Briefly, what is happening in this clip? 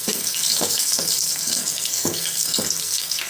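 Garlic cloves sizzling in hot ghee and oil in a metal pan for a dal tempering, a steady high hiss. A spoon stirring them knocks and scrapes against the pan now and then.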